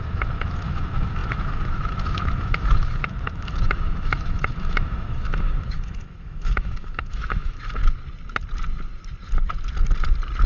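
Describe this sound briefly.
Downhill mountain bike ridden fast over a dirt trail, heard from a camera mounted on the bike. Wind rumbles on the microphone, a steady high buzz runs throughout, and there are frequent sharp clicks and rattles as the bike runs over rough ground.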